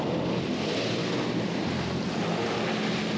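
Jet ski engine running steadily under way, with water rushing past the hull and wind buffeting the microphone; the rush of spray swells about half a second in.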